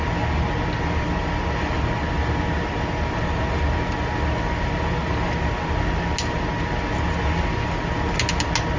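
Small sharp clicks from a Browning SFS 10 spinning reel as its anti-reverse switch is worked by hand: one click about six seconds in, then a quick run of about four clicks near the end. A steady room hum with a faint constant tone runs underneath.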